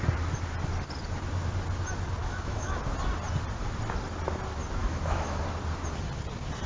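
Steady low rumble of wind buffeting the microphone, with a thin high whine that starts near the end.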